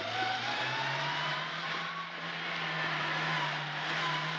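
Small car's engine, a Fiat 600, pulling away and running on steadily as it follows a running boy. The hum steps up in pitch about half a second in, with a faint rising whine over it.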